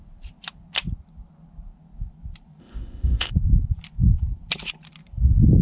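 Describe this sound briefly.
Springfield 1911 .45 pistol clicking as it is handled.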